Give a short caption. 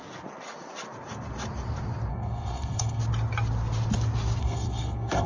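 A few light, sharp metal clicks and taps as a bolt is worked by hand at the wheel hub, over a steady low background rumble.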